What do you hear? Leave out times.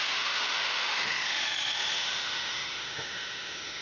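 Angle grinder grinding down steel weld seams on a car body's rear window channel, a steady hiss of disc on metal.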